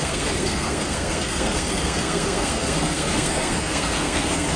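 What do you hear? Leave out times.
BOXN open freight wagons rolling past at speed close by, their steel wheels rumbling and clattering on the rails in a steady loud roar.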